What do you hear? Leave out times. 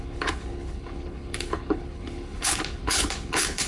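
Socket ratchet clicking as bolts on a dirt bike's subframe are snugged down to check they are tight.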